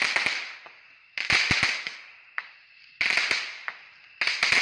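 Consumer aerial fireworks going off in quick succession: four loud reports about a second and a half apart, each a sharp bang with a few crackling pops and a fading hiss.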